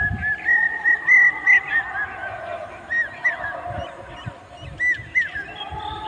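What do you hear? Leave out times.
Birds calling.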